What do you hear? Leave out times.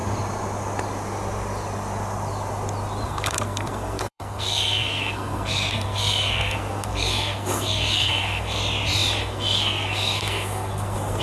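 Outdoor garden ambience with a steady low hum and a couple of sharp handling clicks.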